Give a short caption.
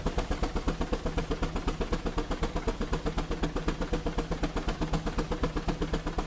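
Case single-cylinder steam traction engine running on the belt, its exhaust chuffing in a rapid, even beat as the flywheel turns.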